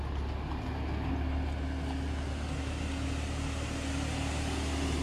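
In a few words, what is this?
car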